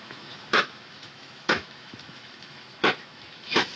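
A bamboo spoon knocking against a wok while stirring: four sharp knocks spread unevenly over about three seconds.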